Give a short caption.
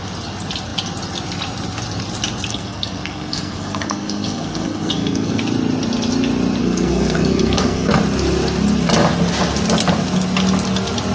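Batter-coated potato slices (aloo pakora) deep-frying in hot oil: a steady sizzle with scattered sharp crackles and pops.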